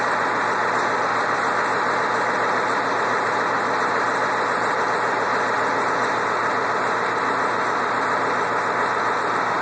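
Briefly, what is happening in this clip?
Freshly rebuilt Ford 7.3 IDI V8 turbo diesel idling steadily.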